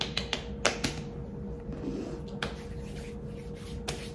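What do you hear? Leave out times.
Hands patting a lemon extract toner onto facial skin.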